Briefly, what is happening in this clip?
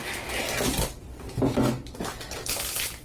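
A cardboard box being opened and a plastic-wrapped pack of dual-tip markers pulled out and handled: rustling, scraping and small clicks of cardboard and plastic packaging.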